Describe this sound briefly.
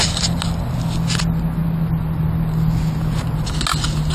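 Dry reed stems and brush scraping and crackling against a handheld camera, giving a few sharp clicks.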